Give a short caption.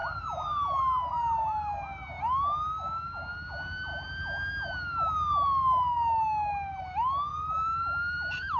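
Motorcade escort sirens.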